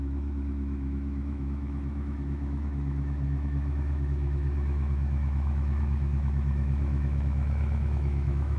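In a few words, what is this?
car engine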